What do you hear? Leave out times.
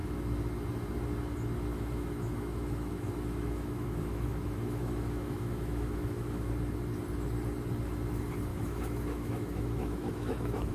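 A steady, low machine-like hum with a low rumble underneath.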